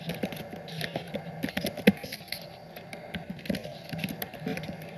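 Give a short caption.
Computer keyboard keys clicking in quick, irregular runs as someone types.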